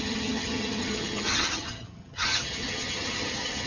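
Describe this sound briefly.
Small electric-driven hydraulic pump of a model excavator running under load while the boom hydraulic cylinders move: a steady mechanical whine with a gritty drone.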